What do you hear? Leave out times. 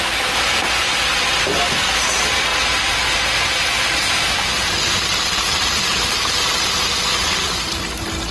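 Blue crab pieces deep-frying in hot oil in a cast-iron pot: a steady, loud sizzle with a few light clicks.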